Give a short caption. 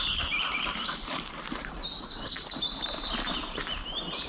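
Small woodland songbirds singing.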